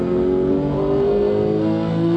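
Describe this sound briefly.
Porsche 911 GT3 flat-six heard from inside the cabin, pulling hard under acceleration with its pitch climbing steadily.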